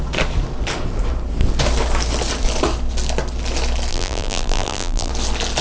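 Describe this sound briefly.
Thin clear plastic sleeve crinkling as a rolled diamond-painting canvas is handled and pulled out of it: a continuous run of irregular crackles and rustles.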